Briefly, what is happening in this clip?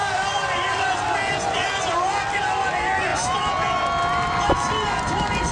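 Engines of the figure-8 race cars towing trailers, running and revving up and down around the dirt track, over the steady chatter of a grandstand crowd.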